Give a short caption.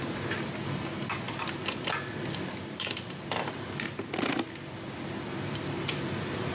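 Irregular light metallic clicks and taps from hand work on a motorcycle's brake pedal linkage and aluminium footpeg side plate, over a faint steady hum.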